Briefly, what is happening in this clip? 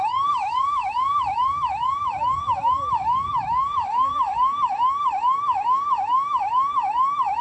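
Fire engine siren sounding loudly in a fast yelp.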